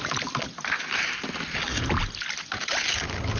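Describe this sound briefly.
A plastic kayak being paddled and turned in shallow river water: paddle splashes and drips, with irregular clicks and knocks against the hull.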